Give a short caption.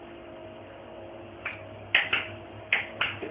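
Sharp knocks and clinks of cookware on a glass hob and against a mixing bowl as thin batter is poured into a frying pan.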